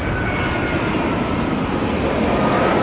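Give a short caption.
Airbus A380-841's four Rolls-Royce Trent 900 turbofans on final approach.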